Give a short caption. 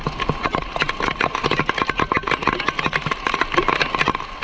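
Heavy rain falling on an umbrella and on the camera close by: dense, irregular sharp taps of large drops.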